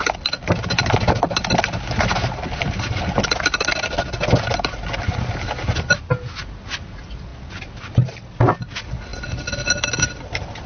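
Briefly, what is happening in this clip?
Wire whisk beating cake batter in a glass bowl: quick, irregular clicks and scrapes of the metal wires against the glass, with wet batter sounds.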